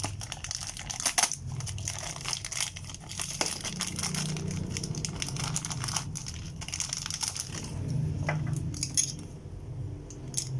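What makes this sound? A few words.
plastic bag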